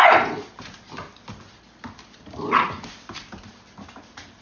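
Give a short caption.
Pit bull puppy barking while play-fighting.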